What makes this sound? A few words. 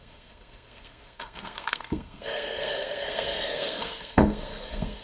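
steam iron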